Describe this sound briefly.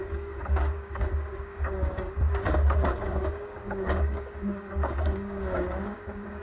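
Ponsse Elk forwarder's diesel engine and hydraulics running.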